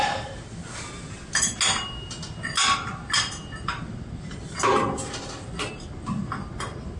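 Several separate sharp metallic clicks and knocks, about half a dozen, the loudest about two and a half and four and a half seconds in, as metal parts and the welding gun are handled against a steel implement frame.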